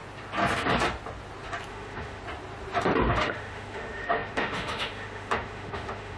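Two short, noisy bumps, one about half a second in and a louder one about two and a half seconds in, followed by a few light knocks.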